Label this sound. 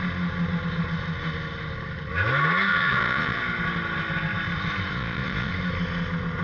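snowmobile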